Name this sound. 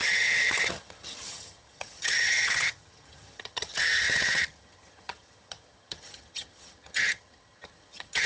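electric screwdriver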